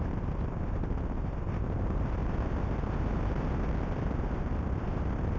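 Loud, steady rumbling noise with no distinct tones, heaviest in the low end, broken by a brief total silence near the end.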